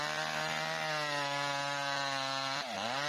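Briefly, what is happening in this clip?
Small Maestro chainsaw ripping lengthwise through a coconut palm log at full throttle.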